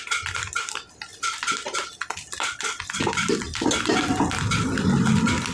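Scattered crackles and pops of bopis frying in oil in an aluminium pan. A rough, low animal sound joins over the second half.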